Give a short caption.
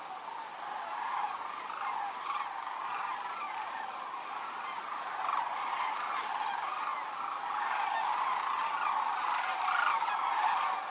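A large flock of sandhill cranes calling all at once: a dense chorus of overlapping rattling bugles.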